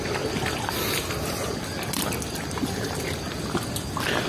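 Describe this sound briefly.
Hands working through wet pond mud and shallow muddy water: squelching, sloshing and dripping.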